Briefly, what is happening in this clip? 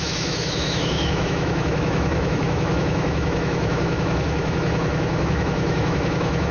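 CSX AC44CW and MBTA GP40MC diesel locomotives idling with a steady, throbbing low rumble.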